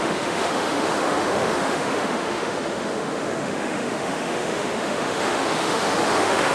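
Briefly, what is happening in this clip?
Gulf of Mexico surf.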